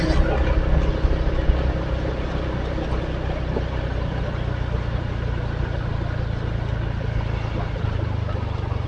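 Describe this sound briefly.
Vehicle engine running as it drives along a road.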